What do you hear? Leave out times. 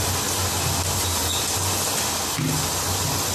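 Wooden rolling pin rolling dough out on baking paper on a table: faint rubbing and paper rustle.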